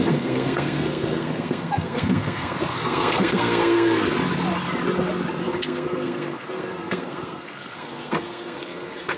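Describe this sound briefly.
A motor vehicle engine running outside.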